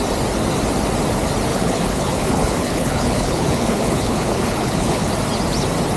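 Steady city background noise: a constant hiss over a low rumble of distant traffic, with a few faint high chirps in the second half.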